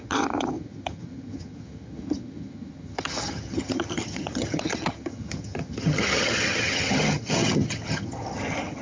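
Plastic reptile-rack tub being handled and slid in its rack: clicks, a sharp knock, then scraping of plastic on plastic, loudest about seven and a half seconds in.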